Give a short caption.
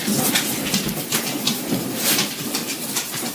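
Fingers rubbing and kneading the skin of the neck and working through the hair at the base of the skull, giving many irregular soft crackles and rustles.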